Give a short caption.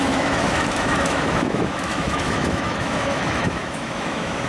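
Electric city trams running on street track and passing close by, a continuous rumble of wheels on rail with a thin, steady wheel squeal at times.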